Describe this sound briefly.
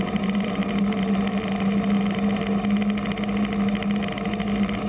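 Kamov Ka-26 helicopter running on the ground: its twin nine-cylinder radial piston engines and rotor drive make a loud, steady mechanical sound with a strong low hum.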